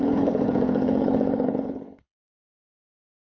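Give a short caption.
Husqvarna TE 300 two-stroke enduro motorcycle running under the rider.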